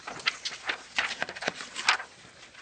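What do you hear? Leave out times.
Sheets of paper being flipped over and handled.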